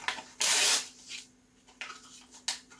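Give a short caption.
A sheet of printed paper being handled and torn.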